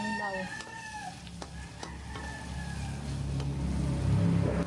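Sliced bitter gourd stir-frying in oil in a wok, sizzling, with the spatula scraping and clicking against the pan. A rooster crows at the very start, and a low rumble builds through the second half.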